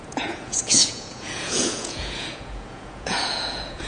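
A woman's breaths close to a podium microphone, several in a row with short pauses and no words, as she chokes up with emotion in the middle of a speech.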